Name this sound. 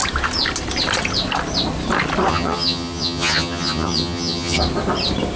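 bird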